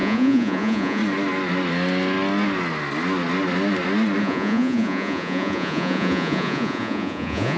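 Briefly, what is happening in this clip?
Snowmobile engine running at a steady note.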